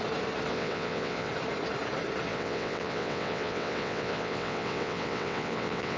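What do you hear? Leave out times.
Wire harness braiding machine running.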